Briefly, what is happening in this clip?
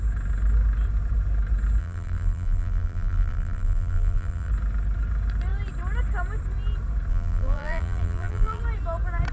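Motorboat running steadily under way, a constant low rumble with a few steady tones above it, and faint voices now and then.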